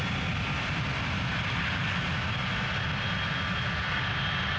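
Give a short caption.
Dassault Falcon 900EX business jet's three Honeywell TFE731 turbofans spooling up to takeoff power.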